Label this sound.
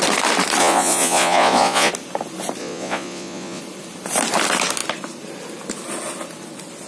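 plastic bag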